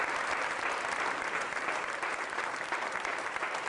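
Audience applauding, many hands clapping together in a dense, steady patter that eases off slightly toward the end.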